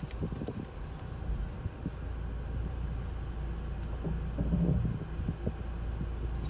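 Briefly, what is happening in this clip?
Glass food-storage containers with plastic lids knocking and clicking on a stone countertop as they are closed and stacked, over a faint steady hum.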